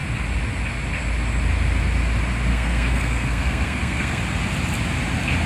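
Wind rumbling on the microphone over a steady hiss of outdoor background noise.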